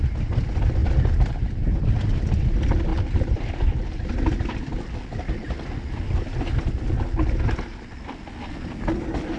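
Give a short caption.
Wind buffeting the camera microphone on a fast mountain-bike descent, over tyres rolling on hard-packed dirt. Frequent clicks and rattles come from the bike over the jumps.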